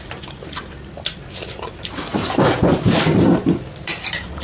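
Close-up chewing and mouth sounds of a person eating a mouthful of rice and chicken, with a loud run of rapid chewing about halfway through and a sharp click near the end.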